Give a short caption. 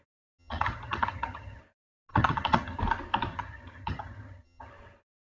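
Computer keyboard typing: runs of quick key clicks broken by a few brief silences.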